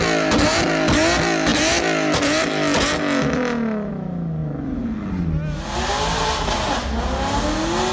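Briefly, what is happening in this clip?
Car engines revving hard and repeatedly during street burnouts, the pitch rising and falling, with some tyre squeal.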